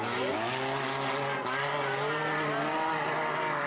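Several stock car engines running and revving together on the dirt track, their pitch rising and falling, with one engine climbing in pitch about half a second in.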